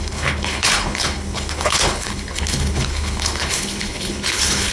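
Shiny plastic packaging crinkling as hands unfold and open it, in irregular crackles with a few louder snaps.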